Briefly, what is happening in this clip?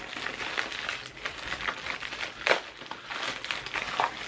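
Crinkling and rustling of white wrapping paper as a package is torn open and unwrapped by hand, with a few sharper crackles.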